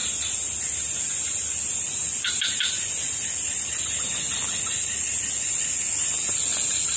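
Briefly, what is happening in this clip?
Steady high-pitched chorus of crickets and other night insects.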